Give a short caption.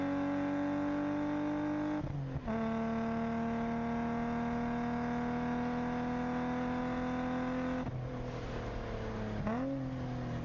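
BMW 328i's straight-six engine heard from inside the cabin, driven hard on track. Its pitch climbs and falls with throttle and speed and is broken several times by gear changes.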